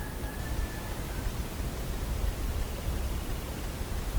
Soundscapes > Nature
20250907 06h33m30 Gergueil Bird
Subject : Ambience recording of Gergueil, at the start of "Brame" season (Stags shouting). My uncle saw some that boars digged a fair bit around fields and so I was trying to record that. Date YMD : 2025 September 07 19h53 Location : Gergueil 21410 Bourgogne-Franche-Comté Côte-d'Or France. GPS = 47.23784608300959, 4.822730587340072 Facing NW. Hardware : Zoom H2n with a sock as a windcover. Held up in a tree using a Smallrig magic arm. Weather : Processing : Removing 1 gain on side channels. Trimmed and normalised in Audacity. Notes : That night, I recorded with 4 microphones around the village.
MS-RAW, H2n, Cote-dOr, France, MS, Bourgogne, night, Zoom, rural, country-side, 21410, countryside, Bourgogne-Franche-Comte, Gergueil